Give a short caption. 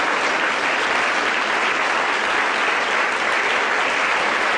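Theatre audience applauding steadily at a ballet curtain call.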